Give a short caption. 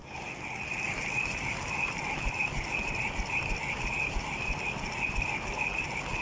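Spinning fishing reel being cranked.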